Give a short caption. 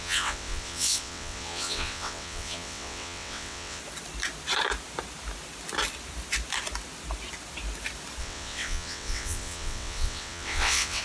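Close-up chewing of a mouthful of chicken alfredo pasta, quiet and irregular, with wet mouth clicks and lip smacks.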